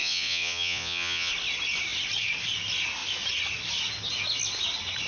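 Birds chirping: a busy, overlapping chorus of short, high calls.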